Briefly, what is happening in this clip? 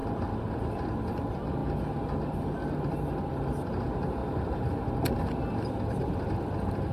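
Steady engine and road noise inside a moving car's cabin.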